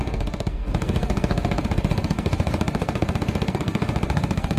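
Machine guns of WWII fighter planes firing a long, rapid burst, about fifteen shots a second, with a short break just over half a second in; the firing cuts off suddenly about four and a half seconds in.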